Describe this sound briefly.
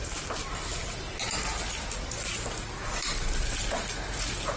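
Metal spoon stirring marinated raw chicken and egg in a glass bowl: a soft wet mixing noise with several sharp clinks of the spoon against the glass.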